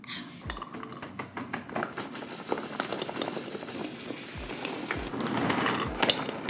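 Dry cat food kibble pouring from a plastic bag into pet bowls: a dense, continuous rattle of small pieces mixed with bag crinkling.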